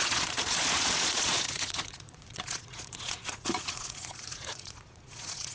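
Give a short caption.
Clear plastic wrap crinkling and tearing as it is pulled off a pet food dish.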